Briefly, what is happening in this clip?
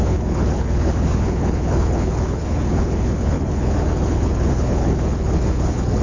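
Steady low drone of a river cruise boat's engine, heard from on board, with wind rushing over the microphone and water noise along the hull.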